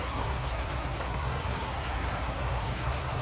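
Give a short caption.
Creek water flowing steadily: an even rushing hiss, with a faint low hum underneath.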